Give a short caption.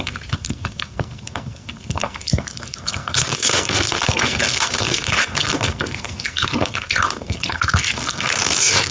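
Close-miked eating of spicy marinated raw crab (yangnyeom gejang): wet chewing and biting into the shell pieces, with crackling crunches in several louder stretches.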